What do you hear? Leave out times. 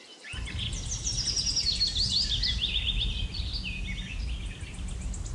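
Several birds singing.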